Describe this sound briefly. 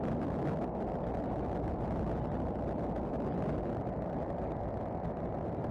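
Paramotor's two-stroke engine and propeller running steadily in flight: a loud, continuous drone with slight swells in level.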